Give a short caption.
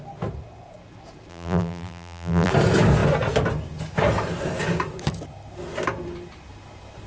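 Filing-cabinet drawers sliding open and shut, three sliding rushes with clicks and knocks between them.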